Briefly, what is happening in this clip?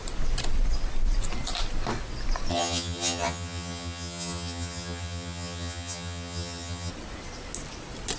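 Scattered clicks, taps and clatter of lithium-ion cells and the plastic housing of a Milwaukee M18 battery pack being handled and fitted together with a small screwdriver.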